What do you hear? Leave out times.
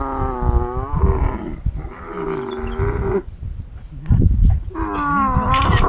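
Dromedary camel in labour giving long, drawn-out calls, three in all with a short pause before the last, as the calf is pulled out by its legs in an assisted birth.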